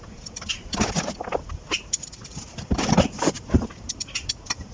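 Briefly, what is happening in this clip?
A hand trowel scooping and scraping soil out of a styrofoam box and dropping it into a plant pot.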